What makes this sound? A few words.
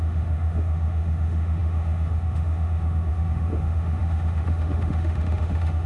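bulldozer engine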